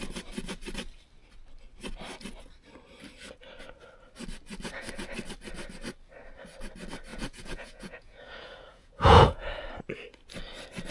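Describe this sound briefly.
Small saw blade of a Mikov Stovka pocket knife sawing by hand through a green wood branch, in runs of quick rasping back-and-forth strokes with short pauses; the blade keeps snagging in the damp wood. Two sharp knocks stand out.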